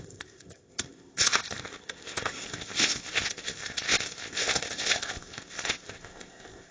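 Foil wrapper of a Pokémon trading-card booster pack being torn open and crinkled, then cards rustling as they are slid out. The crackling starts abruptly about a second in after a brief lull.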